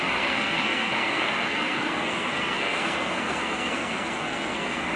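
Steady traffic noise from a busy street, an even rushing hum with no distinct single events.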